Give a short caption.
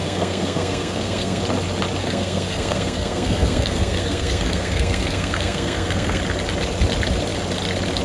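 A stream of water falling steadily onto a sloped sheet-metal panel and splashing off it.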